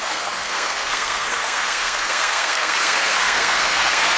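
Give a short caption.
Sea waves washing against a rocky shore, a hissing wash that slowly swells and fades in uneven surges.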